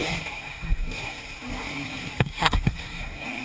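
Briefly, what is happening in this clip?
Dirt bike engine on a single-track trail, its pitch rising and falling constantly as the throttle opens and closes and gears change. A few sharp knocks cut through it now and then.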